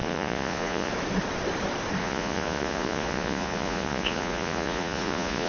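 Mountain stream water rushing steadily, an even, unbroken hiss of flowing water.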